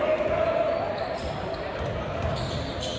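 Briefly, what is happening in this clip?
Basketball bouncing on a hardwood gym floor, with repeated short knocks and sneaker squeaks, over steady crowd and player chatter echoing in a large gym.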